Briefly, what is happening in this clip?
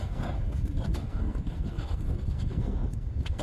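Lava vent spattering and fountaining.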